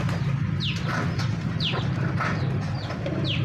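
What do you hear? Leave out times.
Pigeons cooing low and steadily.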